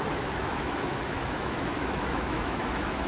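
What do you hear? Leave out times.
Steady rushing noise of wind and sea along the open deck of a moving cruise ship.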